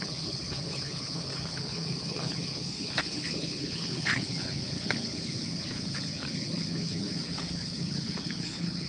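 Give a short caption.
Steady, high-pitched chorus of insects droning without a break, over a low hum, with scattered faint ticks.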